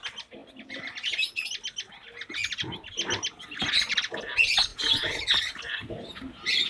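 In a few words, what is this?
finch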